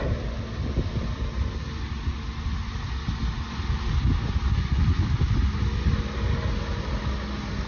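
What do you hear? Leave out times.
Diesel engine of heavy earthmoving machinery running, a low rumble that rises and falls in loudness.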